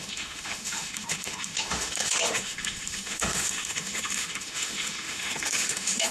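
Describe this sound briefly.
Raw chicken pieces sliding out of a plastic bowl into an aluminium basin: wet slaps and plops of meat landing on the metal and on each other, at irregular moments, a few louder than the rest.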